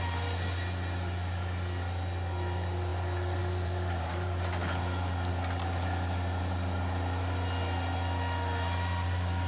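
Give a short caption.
Bobcat MT100 mini track loader's engine running steadily at a constant speed with a strong, even low hum.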